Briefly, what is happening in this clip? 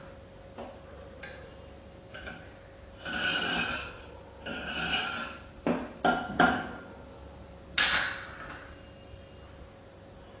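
Spoon stirring milk into cooked cracked wheat in an aluminium pressure cooker.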